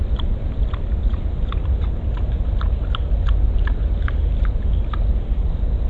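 Wild boar crunching and chewing bait scattered on the ground, a run of short crisp clicks several times a second, over a steady low rumble.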